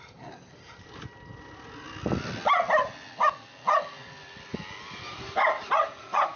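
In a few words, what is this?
dog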